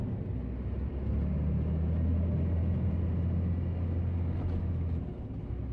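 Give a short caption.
Scania 114 G 380 truck's diesel engine heard from inside the cab while driving.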